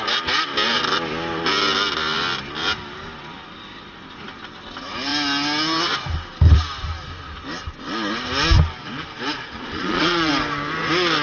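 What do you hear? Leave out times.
Several off-road dirt bike engines revving up and down in rising and falling pitch in thick mud.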